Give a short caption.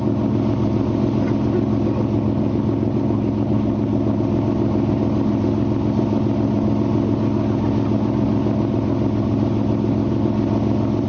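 Lake cruise boat's engine droning steadily, heard from on board, a low even hum.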